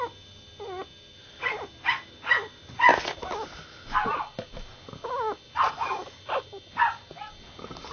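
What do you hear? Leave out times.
Young puppies making short, high-pitched yelps and whimpers.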